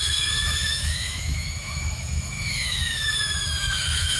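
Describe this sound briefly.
Insects droning: a steady high-pitched tone that slowly rises and falls in pitch, over a low rumble.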